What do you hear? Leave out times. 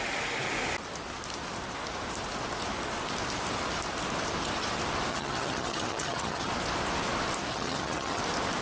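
Torrential rain pouring steadily, a dense hiss of rain with many small drop impacts.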